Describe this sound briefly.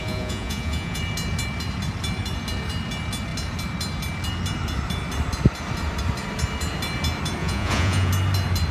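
Freight train cars rumbling over the rails at a grade crossing while the crossing-signal bell rings with rapid, even strikes.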